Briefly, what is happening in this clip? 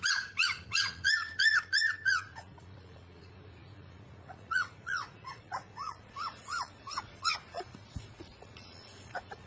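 Puppies giving rapid high-pitched yelps and whines.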